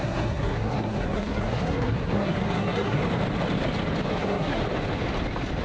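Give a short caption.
Passenger coaches and a trailing Class 47 diesel locomotive rolling past on the rails, a steady rumble that eases slightly as the train draws away, mixed with wind buffeting the microphone.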